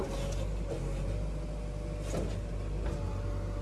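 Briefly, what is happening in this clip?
JCB 3DX backhoe loader's diesel engine running steadily under digging load, with a steady hydraulic whine that shifts a few times as the arm works.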